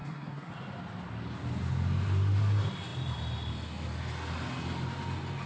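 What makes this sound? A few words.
vehicle engine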